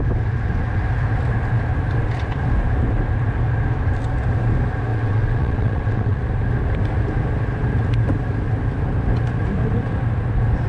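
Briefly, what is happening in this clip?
Steady wind rush over a bike-mounted camera microphone, with the running hum of a road bicycle ridden at race speed.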